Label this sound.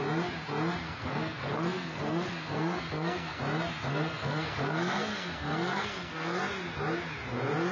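car burnout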